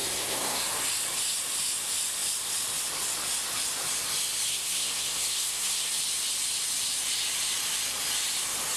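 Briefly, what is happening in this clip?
Dry ice blasting gun spraying continuously against a car's undercarriage: a steady, high compressed-air hiss at the toned-down settings for general cleaning, about 0.4 feed and 55 PSI.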